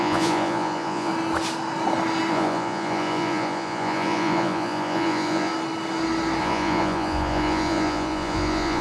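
Toy vacuum cleaner running: a steady whirring motor with a constant hum, unbroken for the whole stretch.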